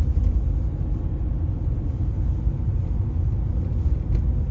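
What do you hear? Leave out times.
Car driving along a road, heard from inside the cabin: a steady low rumble of engine and tyres.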